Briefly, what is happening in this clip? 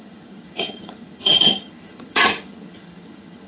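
Metal spoons clinking and scraping against a glass jar and a frying pan while sautéed green beans are spooned into the jar: about six or seven separate clinks.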